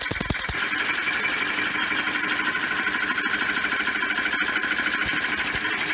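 Homemade compressed-air motor with a ring rotor running fast. Its air pulses are at first a rapid clatter, then about half a second in they blur into a steady hissing rattle. A steady low hum joins near the end.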